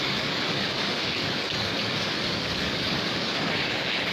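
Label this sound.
rain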